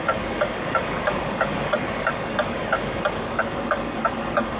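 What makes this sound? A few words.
truck indicator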